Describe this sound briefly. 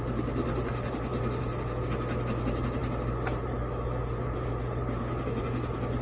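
Colored pencil scratching faintly and steadily on paper as it shades, over a low steady hum.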